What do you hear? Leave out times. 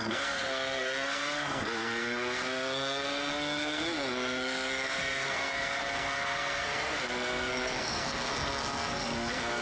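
Yamaha RX-King 135cc two-stroke single-cylinder motorcycle engine under way, its pitch climbing under throttle and dropping back several times as it shifts through the gears.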